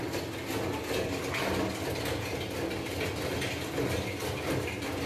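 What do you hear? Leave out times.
Industrial wood shredder running under load, its drive humming steadily while the toothed cutter shaft chews through wooden boards with dense, continuous cracking and crunching.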